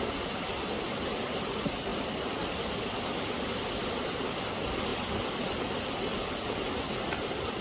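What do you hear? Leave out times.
Waterfall pouring down a rock face close by: a steady, unbroken rush of falling water.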